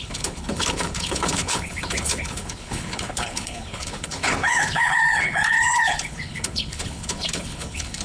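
A rooster crows once, about four and a half seconds in, for a second and a half. Under it, light clicks and rustling of rabbits scuffling on a wire hutch floor with straw.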